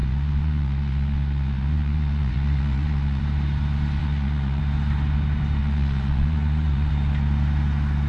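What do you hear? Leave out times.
Fendt 820 Vario tractor's six-cylinder diesel engine running steadily, pulling a potato harvester through the field.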